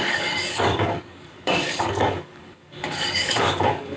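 Steel spoon scraping and clinking against a stainless steel saucepan while stirring milk as it comes to the boil, in three short bouts with brief pauses between.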